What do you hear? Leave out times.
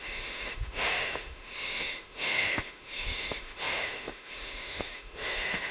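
A person panting hard while climbing steep steps.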